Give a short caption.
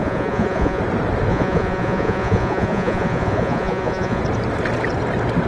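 Water of a river swollen after a typhoon, flowing steadily, with small waves lapping against the stones at the water's edge.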